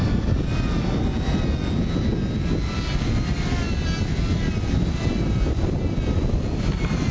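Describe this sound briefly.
Handheld electric angle grinder running steadily while buffing the rubber surface of a conveyor belt to prepare it for splicing. Its high motor whine wavers in pitch as the tool is pressed into and eased off the rubber.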